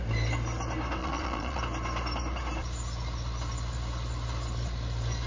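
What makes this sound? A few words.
heavy machinery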